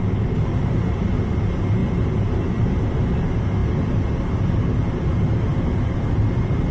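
Two North American Tempest gas burners on an industrial furnace firing at full output, with their combustion air: a loud, steady, low rushing noise with a faint steady high tone over it.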